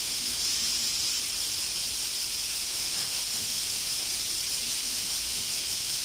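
Steady high-pitched hiss that does not change, with no distinct events.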